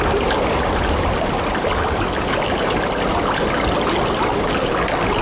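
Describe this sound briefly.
A stream of water flowing steadily, with a few short high chirps in small clusters.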